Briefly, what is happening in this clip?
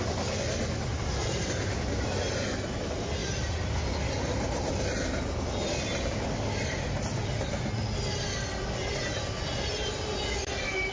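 Double-stack intermodal container train passing at speed close by: a loud, steady rumble of wheels on rail with clacking over the joints and a faint wheel squeal.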